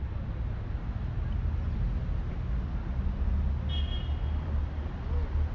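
Steady low outdoor rumble of traffic or wind, with one short high-pitched toot about three and a half seconds in.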